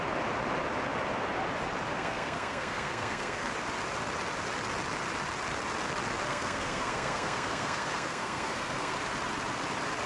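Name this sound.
rain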